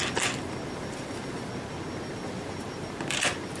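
Small glass mosaic pieces and beads clicking faintly as they are handled on a work table, with one sharper click about three and a half seconds in.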